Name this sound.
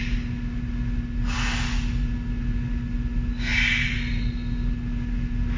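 breathing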